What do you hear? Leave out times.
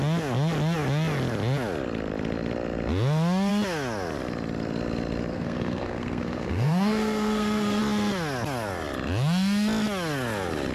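Two-stroke chainsaw revved repeatedly.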